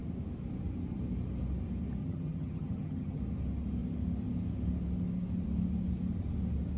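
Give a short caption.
Street traffic at a busy city intersection: a steady rumble of car, van and motorcycle engines.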